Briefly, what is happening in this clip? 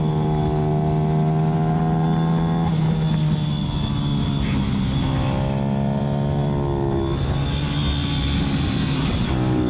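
Pit bike engine racing at high revs, heard close up from on board.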